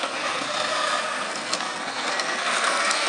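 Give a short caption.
Battery-powered children's ride-on go-kart driving over coarse paving.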